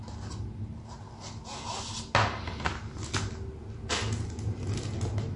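Paper and card rustling, with a few sharp light taps, as a printed CD booklet and insert are handled, over a faint steady low hum.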